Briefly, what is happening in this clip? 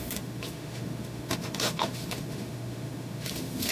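Football trading cards being handled and sorted by hand: faint, scattered clicks and light rustles of card stock sliding and tapping together.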